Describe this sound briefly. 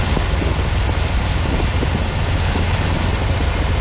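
Ford Econoline 250 van's engine idling steadily, heard from beneath the vehicle just after an oil top-up.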